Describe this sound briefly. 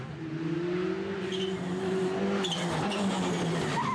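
Rally cars driven flat out, one after another, on a stage. Their engines rev hard, and the engine note climbs and drops again and again as they change gear.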